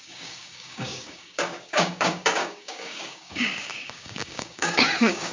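Steel spatula scraping and clinking against a steel kadai as thick chicken masala is stirred, with a run of sharp scrapes about one and a half seconds in. A voice speaks briefly near the end.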